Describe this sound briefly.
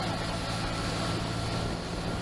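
Evinrude 300 two-stroke outboard running at speed as the boat heads across open water, a steady engine drone with the rush of the wake, and heavy wind buffeting the microphone.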